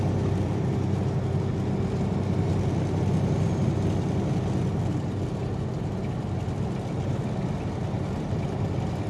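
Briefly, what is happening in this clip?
Semi truck's diesel engine running steadily under way, a constant low drone heard from inside the cab.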